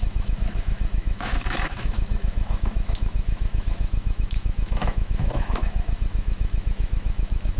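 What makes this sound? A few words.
Lego bricks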